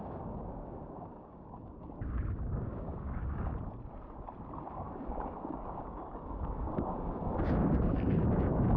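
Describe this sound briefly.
Ocean water rushing and splashing right at an action camera's microphone.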